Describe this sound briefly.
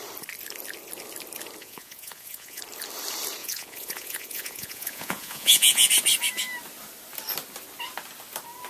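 A cat lapping water from a paper cup.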